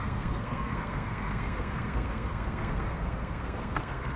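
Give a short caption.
City street traffic heard from a moving bicycle: a steady wash of road noise and passing vehicles.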